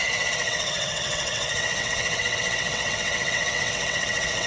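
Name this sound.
food processor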